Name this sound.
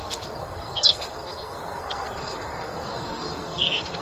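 bird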